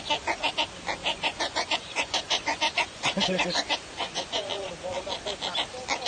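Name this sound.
bird chicks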